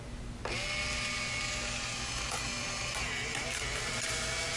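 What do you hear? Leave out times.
Fujifilm Instax Mini 11 instant camera.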